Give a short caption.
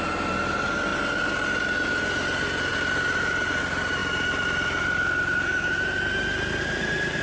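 2004 Mercedes-Benz OM460LA inline-six diesel engine running steadily on a stand, with a loud high-pitched whine over it that slowly rises in pitch.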